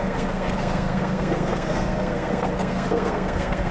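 A vehicle engine running steadily close by: a low, even drone with street noise around it.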